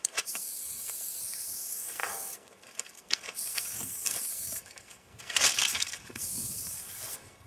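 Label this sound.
spray can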